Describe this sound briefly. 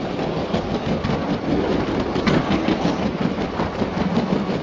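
LEGO Horizon Express train running along plastic track: a continuous rumble of the wheels with faint clicks at the track joints, swelling louder a few times.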